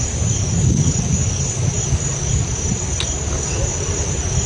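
Insects trilling in one steady, unbroken high-pitched drone, with a low rumble underneath and a single faint click a little past the middle.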